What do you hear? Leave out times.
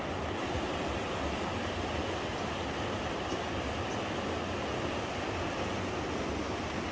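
Small three-tiered waterfall on a mountain stream, water cascading over boulders into a pool with a steady, even rushing.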